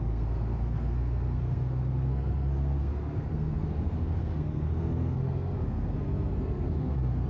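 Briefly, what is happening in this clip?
Interior drone of a moving Alexander Dennis Enviro500 Euro 5 double-decker diesel bus heard from the lower deck: steady low engine hum and road noise, its pitch shifting up and down a few times as the bus changes speed.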